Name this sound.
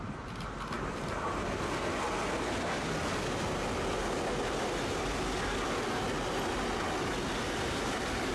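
freight train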